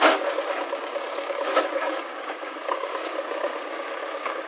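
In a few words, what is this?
backhoe loader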